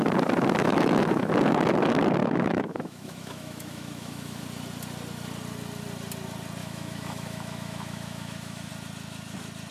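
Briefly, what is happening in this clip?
Polaris Slingshot's four-cylinder engine running at road speed.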